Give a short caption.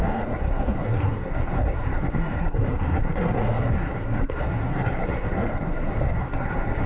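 Keio 7000 series commuter train running, heard from inside a car: a loud, steady rumble of wheels and running gear on the rails, with faint steady high tones over it.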